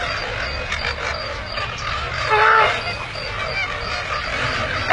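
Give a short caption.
Two short animal calls.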